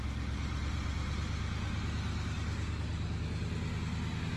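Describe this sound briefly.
1974 Chevy truck V8 running on gasoline through a Quadrajet four-barrel carburetor, just fired up and running steadily.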